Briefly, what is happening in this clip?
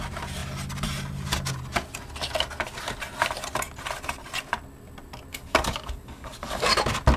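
Cardboard fan box being worked open by hand: the box and sleeve scraping and rubbing as the fan's plastic frame is pulled out, with irregular taps and knocks.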